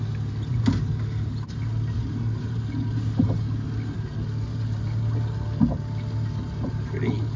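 Outboard motor idling steadily as a low hum, with a few short knocks from handling on the boat.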